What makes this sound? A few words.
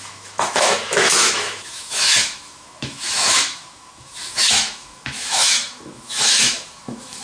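leather strop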